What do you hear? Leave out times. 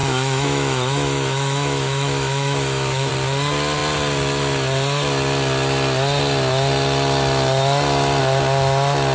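ZimAni 365 two-stroke chainsaw with a full-chisel chain running at full throttle, cutting through a large log; the engine pitch wavers as the chain bites into the wood.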